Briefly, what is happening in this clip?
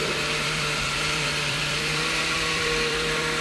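Oster countertop blender's motor running steadily as it purées a thick sofrito of peppers, cilantro and recao in its glass jar.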